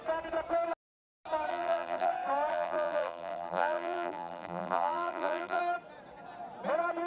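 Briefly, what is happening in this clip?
A man's voice commentating in long, drawn-out pitched phrases, close to chanting.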